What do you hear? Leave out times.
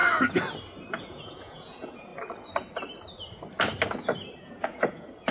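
Scattered sharp knocks and clacks of stone on stone as blocks are fitted by hand into a dry stone wall.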